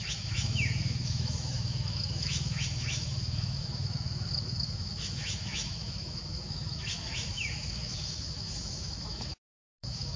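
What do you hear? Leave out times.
Forest ambience.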